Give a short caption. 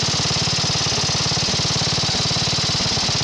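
Briggs & Stratton 12 hp flathead vertical-shaft engine running while its carburetor idle speed and idle mixture screws are turned back and forth to set the idle.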